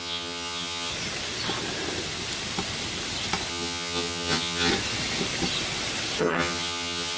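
Scattered small metallic clicks and scrapes from a socket, bolts and small parts being handled by hand in the jointer's metal base, with one louder metal clatter about six seconds in.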